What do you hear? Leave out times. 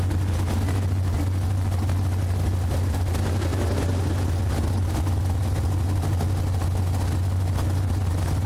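Car engine idling steadily, heard from inside the stripped-out cockpit as a loud, even low hum.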